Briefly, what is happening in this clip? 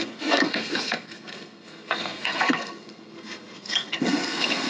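Hands handling a pressed-metal valve cover and fitting it back onto a Honda EU3000i generator's engine: irregular light clicks, taps and scraping of metal against metal as it is worked into place.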